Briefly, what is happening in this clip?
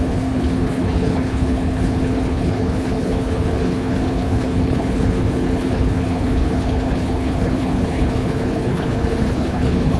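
Passenger cabin of a Scania KUB city bus on the move: the rear-mounted diesel engine and drivetrain give a steady drone with several constant hum tones over road rumble. A faint high whine slowly drifts down in pitch.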